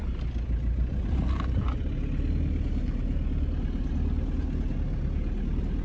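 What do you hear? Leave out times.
Land Rover Discovery 300Tdi turbo-diesel engine running steadily with a low rumble, heard from inside the cab as it crawls over a rutted dirt track. A few knocks and rattles come through as the vehicle goes over the ruts.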